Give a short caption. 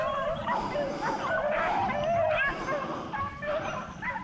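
A pack of rabbit-hunting hounds baying as they run a rabbit's trail, with many short overlapping yelps and bays.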